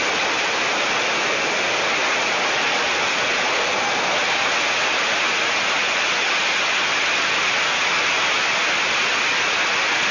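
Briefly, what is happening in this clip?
Military jet engine running on a test stand in an enclosed test cell.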